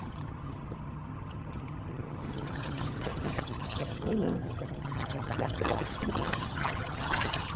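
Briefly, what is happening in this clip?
A hooked walleye splashing at the surface as it is reeled in to the shallows.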